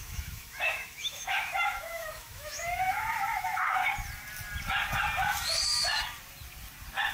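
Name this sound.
farm animals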